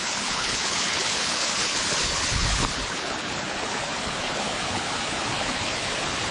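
Steady rushing of a waterfall. About two and a half seconds in there is a brief low thud, and after it the hiss is a little softer.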